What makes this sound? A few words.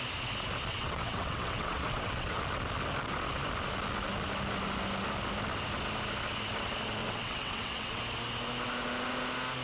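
race car engine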